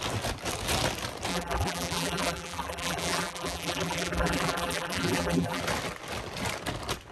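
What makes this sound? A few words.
plastic bag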